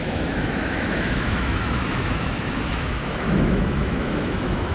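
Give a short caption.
City street traffic on wet roads: a steady hiss and rumble of passing vehicles, with wind buffeting the microphone at times.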